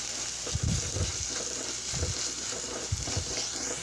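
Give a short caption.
Crushed chilli and shallot paste sizzling in coconut oil in an earthenware curry pot, being stirred, with a steady frying hiss.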